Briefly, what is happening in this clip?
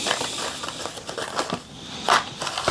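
A clear plastic blister pack and its cardboard backing crinkling and rustling as they are pulled apart by hand to unpack a folding utility knife.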